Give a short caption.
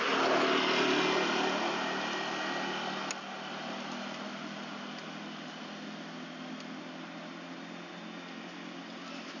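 A motor vehicle passing on the road.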